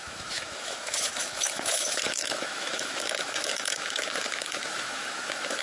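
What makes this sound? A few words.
handling noise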